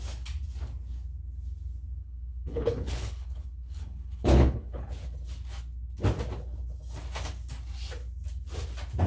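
Objects being shifted, knocked and rummaged through by hand: scattered rustling and clattering, with a heavy thump about four seconds in and sharper knocks a couple of times after.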